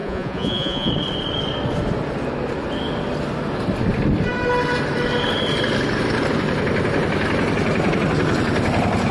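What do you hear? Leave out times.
Steady outdoor road traffic that swells and fades.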